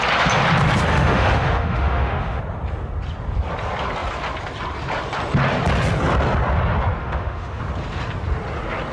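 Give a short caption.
Explosive cutting charges detonating on the legs of steel lattice radio towers.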